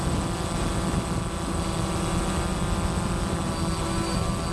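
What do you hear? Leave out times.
Quadcopter's electric motors and propellers whining, heard close from on board, with the pitch rising and falling as the throttle changes, over a rush of wind and prop wash.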